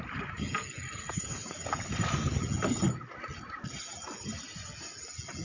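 Wind buffeting the microphone over choppy waves splashing and slapping against a small fishing boat's hull, with irregular low thumps.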